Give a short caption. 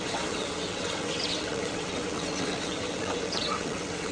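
Pool water lightly splashing and trickling around a submerged wire dive cage, over a steady low hum, with scattered small clicks and a few short high chirps.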